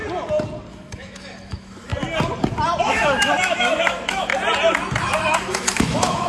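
Basketball bouncing on an indoor gym floor as it is dribbled, a few sharp bounces at uneven intervals, with players' voices calling out in the gym.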